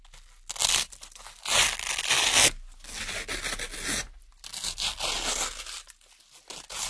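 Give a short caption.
Circular hook-and-loop (Velcro) patches being peeled off a Velcro board one after another.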